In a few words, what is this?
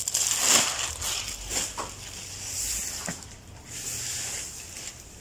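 broom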